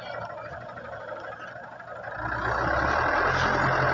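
A vehicle engine running, getting louder about two and a half seconds in and then holding a steady low hum.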